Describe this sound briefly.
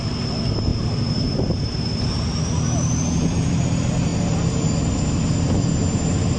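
Fishing boat's engine running steadily on a low drone.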